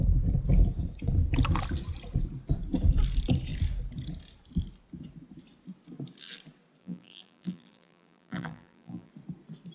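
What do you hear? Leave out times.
Knocks, scrapes and water sloshing as a perch is reeled in on a spinning rod and lifted into an inflatable canoe.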